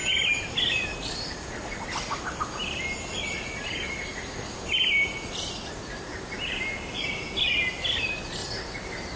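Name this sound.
bird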